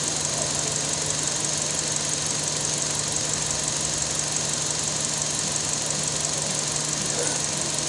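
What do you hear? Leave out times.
2012 Kia Rio engine idling steadily on its first run after a cylinder head gasket replacement.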